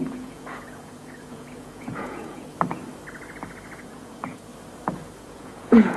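Sparse knocks and footfalls in a quiet room, with a short rapid run of high ticks about three seconds in and a louder knock near the end.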